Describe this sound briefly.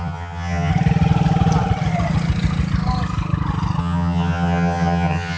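Motorcycle engine running close by.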